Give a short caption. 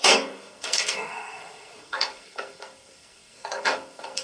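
Irregular light clicks and taps of a small marking tool and fingers against the bandsaw's sheet-steel frame.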